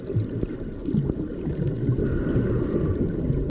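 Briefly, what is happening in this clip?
Underwater ambient noise picked up by a submerged camera: a steady, muffled low rumble of moving water.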